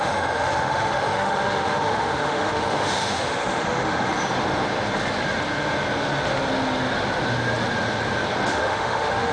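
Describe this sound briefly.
2002 Neoplan AN-460 articulated bus running under way on its Detroit Diesel Series 60 inline-six diesel and Allison B500R automatic transmission. The engine and drivetrain pitch rises and falls several times as it accelerates and shifts.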